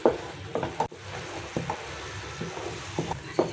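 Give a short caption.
Water poured onto jaggery in a hot nonstick pan hisses loudly. After a cut, the melting jaggery syrup bubbles and sizzles as a wooden spatula stirs it, knocking against the pan several times.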